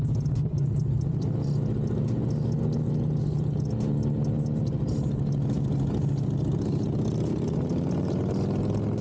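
Motorcycle engine running under way, its pitch slowly rising and falling as the throttle opens and closes.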